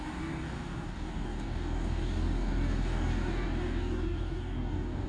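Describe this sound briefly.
Road vehicle noise.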